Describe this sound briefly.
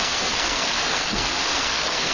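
Steady sizzle of food deep-frying in hot oil.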